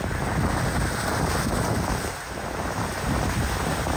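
Wind buffeting the microphone in irregular gusts over the rush of waves and churned water.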